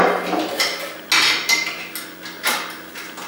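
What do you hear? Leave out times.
Hard plastic and metal parts of a Hiblow HP-80 diaphragm septic air pump being handled and fitted by hand during reassembly.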